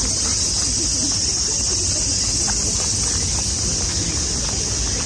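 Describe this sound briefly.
A chorus of cicadas singing steadily in the trees, a continuous high, even shrill, over a low rumble.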